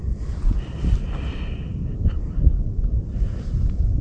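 Wind buffeting the microphone: an uneven low rumble that comes and goes in gusts.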